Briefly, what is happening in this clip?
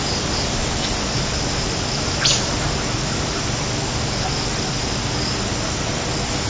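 A steady, high-pitched chorus of crickets and other insects, over a faint hiss of light wind.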